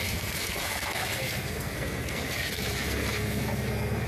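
Boat moving across choppy lake water: water rushing and splashing against the hull, with wind on the microphone over a steady low rumble that grows slightly louder toward the end.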